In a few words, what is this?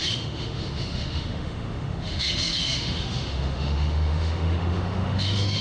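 parakeet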